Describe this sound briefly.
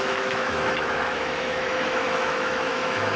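Kärcher WD3 wet and dry vacuum cleaner running steadily.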